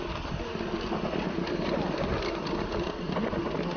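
Mountain bikes rolling slowly over a rough track: a steady run of rattles and quick ticks over a steady low hum.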